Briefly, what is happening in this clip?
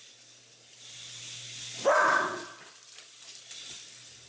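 An Aussiedoodle barking at a mini remote-control car.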